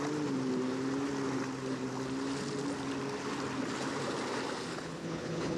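A sailboat's engine running steadily as the boat motors with its sails furled, a low hum whose pitch wavers slightly, over wind on the microphone and choppy river water.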